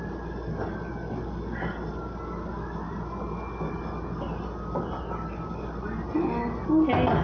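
Soft scraping of a utensil stirring the mushroom filling in a frying pan, faint over quiet kitchen room tone, with a sharp knock about six and a half seconds in.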